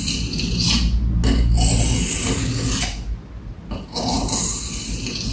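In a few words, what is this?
knife sharpening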